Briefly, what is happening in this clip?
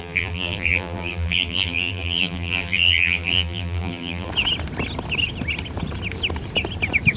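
A flock of ducklings peeping continuously in fast, high chirps as they crowd round a tray of food, with a few lower calls from adult ducks mixed in.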